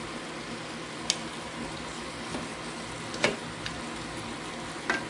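Chicken and bell pepper sizzling steadily in a sauce in a square pan, with a wooden spatula stirring and a few sharp knocks against the pan.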